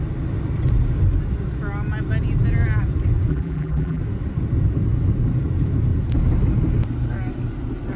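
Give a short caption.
Steady road and engine rumble heard from inside a moving car's cabin, with faint, short snatches of voice coming and going over it.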